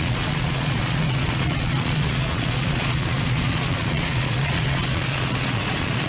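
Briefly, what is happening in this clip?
Automatic pipe-welding heads at work: a steady hiss from the welding arcs over a constant low machinery hum, unbroken throughout.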